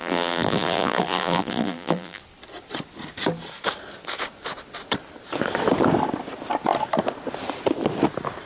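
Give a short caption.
Stand-up paddleboard gear being handled: many sharp clicks and knocks as the paddle is put together and moved about.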